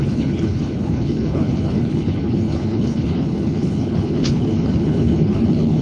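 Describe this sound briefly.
Cabin noise of a Boeing 737-800 taxiing, heard from a window seat by the wing: a steady rumble from the CFM56 jet engines.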